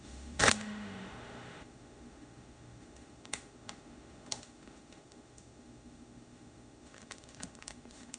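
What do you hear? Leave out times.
Groceries being handled while unpacking.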